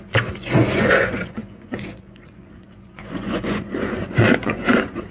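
Soft freezer frost crunching in short, crisp bursts, with a lull of about a second midway.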